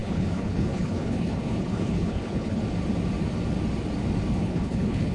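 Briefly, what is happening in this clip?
A vehicle driving at a steady pace: an even engine and road rumble with no revving or change in pace.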